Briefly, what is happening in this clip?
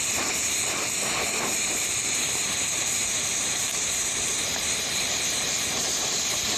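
Oxy-acetylene torch flame hissing steadily, held on steel while a filler rod is melted in for a gas weld.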